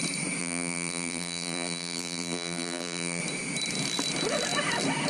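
Fishing reel being wound in short runs of rapid light ticking as a hooked carp is played, over a steady high-pitched insect drone.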